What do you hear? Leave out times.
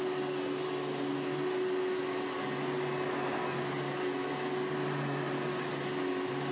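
Hoover Soft and Light upright vacuum cleaner running steadily, its motor giving a constant tone over a hiss of air, while it is pushed back and forth over carpet.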